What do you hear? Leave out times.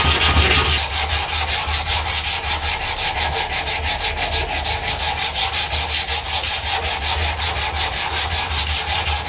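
A hand file rasping back and forth across a wooden knife handle in quick, even strokes.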